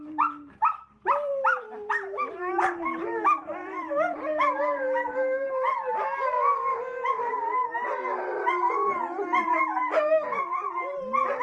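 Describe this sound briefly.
Young wolfdogs and a husky howling together.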